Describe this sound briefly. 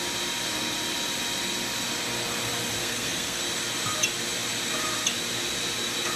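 CNC router shop machinery running steadily: the dust collector's air rush and a steady high whine from the router's spindle. Scattered light clicks sound over it.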